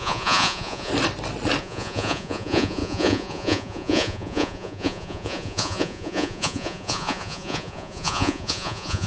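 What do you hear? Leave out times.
Hard frozen ice being bitten and chewed, a dense run of small crackling crunches.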